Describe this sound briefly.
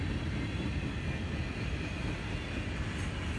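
Mixed freight train cars rolling past: a steady rumble of steel wheels on rail.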